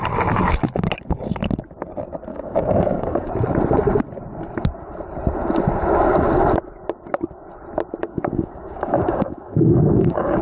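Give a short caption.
Muffled sound of a waterproof camera held underwater.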